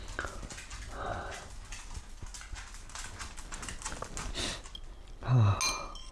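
Noisy breathing and chewing while eating noodles, with a short low grunt and a metal fork clinking once against a glass bowl about five and a half seconds in.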